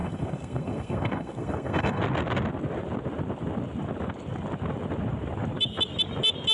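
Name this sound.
wind noise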